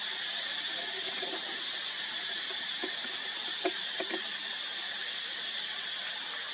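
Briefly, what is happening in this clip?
Steady high-pitched insect chorus from the surrounding forest.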